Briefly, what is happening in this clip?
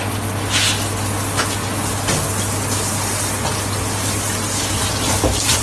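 Steady hum and hiss of kitchen machinery, with a few light clicks and taps as hands work over a stainless-steel tray.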